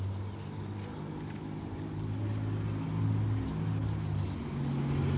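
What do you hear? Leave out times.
Puppies scuffling and wrestling on grass.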